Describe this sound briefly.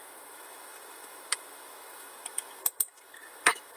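About eight short, sharp clicks at irregular intervals over a faint steady hiss.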